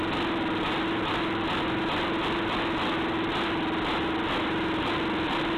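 1920s–early 1930s Jacobsen two-stroke engine running steadily on its own, with an even, pulsing beat and no stumbling. It is the freed-up, re-honed engine running well on its new magneto ignition.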